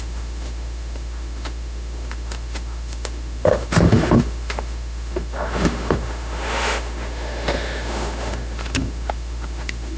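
Light hand handling of VHS tape reels and cassette parts: a short cluster of plastic clicks and knocks about three and a half to four and a half seconds in, then a few faint ticks and rustles, over a steady low hum.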